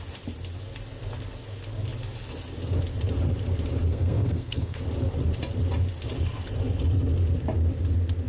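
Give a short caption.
Salmon patties sizzling and crackling in hot oil in a nonstick frying pan, with many small pops.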